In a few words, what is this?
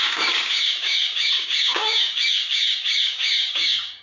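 chirping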